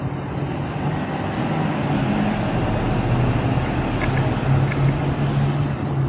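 Street ambience: a steady rumble of passing traffic, with a short high chirp of three or four quick pips repeating about every one and a half seconds.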